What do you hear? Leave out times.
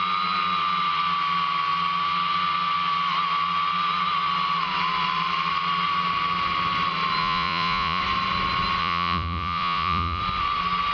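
Quadcopter's brushless motors and propellers whining steadily, recorded from a camera on the airframe.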